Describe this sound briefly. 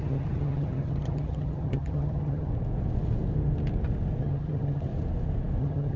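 Steady low rumble of a car driving, heard from inside the cabin: engine and tyre noise on a snow-covered road.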